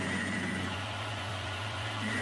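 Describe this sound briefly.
Capstan lathe running with a steady hum while a turning tool cuts metal from a rivet blank, reducing it to the head's size.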